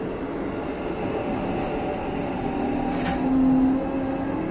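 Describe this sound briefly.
Electric commuter train running on track, with steady wheel and running noise.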